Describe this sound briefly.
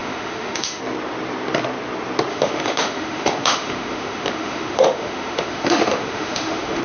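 Golden retriever chewing an empty plastic water bottle.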